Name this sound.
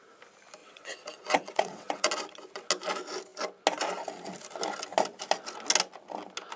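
screwdriver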